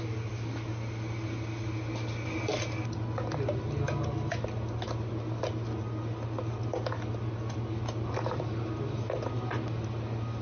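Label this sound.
ice cubes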